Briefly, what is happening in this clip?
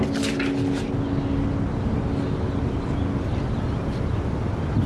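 Metal latch on a wooden door being worked by hand.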